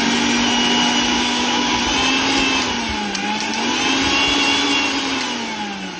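Usha Smash mixer grinder's motor running with no jar fitted: a steady whine that dips briefly in pitch midway, picks up again, then winds down near the end. It keeps running instead of cutting out after start-up, a sign that the replaced regulator switch has cured the fault.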